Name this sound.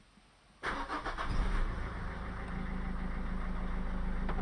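diesel engine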